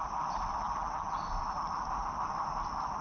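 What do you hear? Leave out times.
Steady, dense rainforest chorus of insects and frogs: a full mid-pitched hum under a thin, high, unbroken whine.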